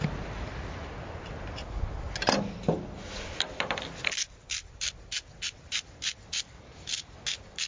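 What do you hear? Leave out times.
Hand-twisted spice grinder grinding seasoning onto meat.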